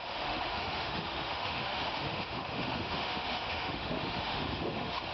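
Tractor engine running steadily, powering a cabbage-harvesting conveyor.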